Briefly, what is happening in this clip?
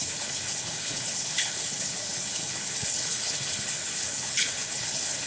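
Beef short ribs searing in a hot skillet: a steady sizzle of browning meat and fat.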